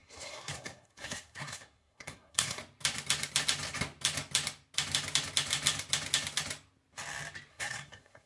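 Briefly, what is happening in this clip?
Olivetti Dora manual portable typewriter. A few scattered clicks come as the paper is fed in.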